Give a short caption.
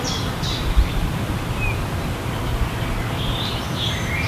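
Wild birds singing in a forest.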